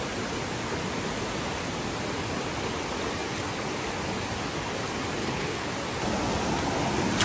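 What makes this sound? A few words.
stream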